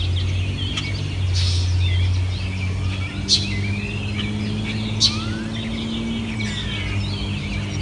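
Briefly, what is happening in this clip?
Several birds chirping and calling at once.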